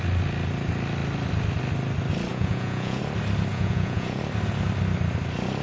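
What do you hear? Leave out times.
Honda CL70's small four-stroke single-cylinder engine running steadily on a knockoff aftermarket carburetor (75 fuel jet, 40 air jet) during a test of the new jetting.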